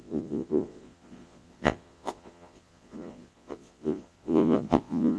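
Hands handling a clear plastic storage box: its snap latches click open with several sharp clicks, with the plastic rubbing and rustling in between.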